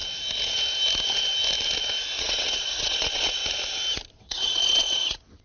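Cordless drill with a spade bit boring into a tree trunk's rotten wood. The motor runs steadily with a constant whine for about four seconds, stops briefly, then runs again for about a second.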